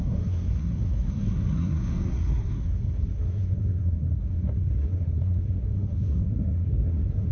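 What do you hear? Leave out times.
Quad bike engines: a steady low idle throughout.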